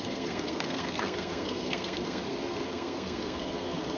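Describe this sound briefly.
Water running and trickling on an inflatable backyard water slide.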